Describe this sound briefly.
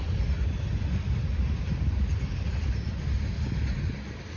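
Slow-moving freight train rolling past.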